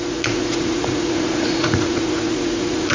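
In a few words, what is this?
scissors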